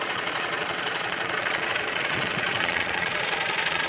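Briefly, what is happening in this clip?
Old Kubota walk-behind hand tractor's single-cylinder diesel running steadily under load as it levels a flooded rice paddy.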